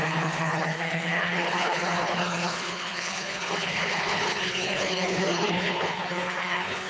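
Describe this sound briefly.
Mini stock race cars' four-cylinder engines at racing speed, several at once, their notes rising and falling as the cars accelerate through the turns and pass the grandstand.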